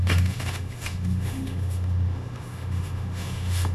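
A deck of oracle cards being shuffled by hand, with soft flicks and slides of the card edges. A few sharper flicks come in the first second and one near the end, over a faint low hum.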